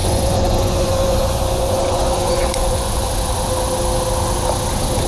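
Outdoor ambience by a pond: a steady high insect buzz over a low rumble, with a single sharp click a little under three seconds in.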